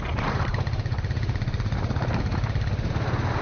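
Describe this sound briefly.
Single-cylinder Royal Enfield motorcycle engine running steadily on the move.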